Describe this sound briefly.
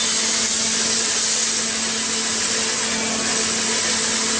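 JAESPA horizontal band saw running unloaded: its electric motor and hydraulics give a steady hum with a constant low tone and a hiss.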